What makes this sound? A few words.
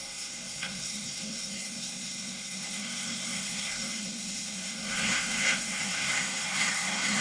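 wood lathe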